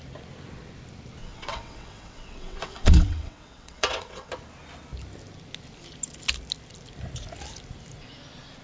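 Metal cookware being handled: one loud clank with a short ring a little over two and a half seconds in, followed by a few lighter clinks and knocks.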